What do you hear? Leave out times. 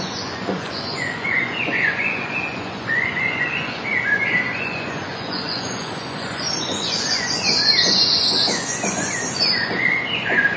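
Wild songbirds singing in a forest.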